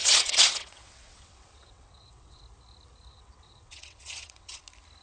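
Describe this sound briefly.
Stream water splashing and pouring off an opened mussel shell full of pearls as it is dipped and rinsed, in several bouts of sloshing.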